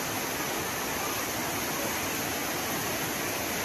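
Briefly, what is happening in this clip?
Heavy rain falling as a dense, steady hiss.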